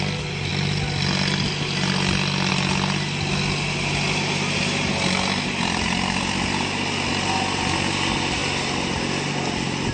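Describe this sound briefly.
John Deere 5050D tractor's three-cylinder diesel engine running steadily under load while it pulls a rotavator through wet paddy-field mud.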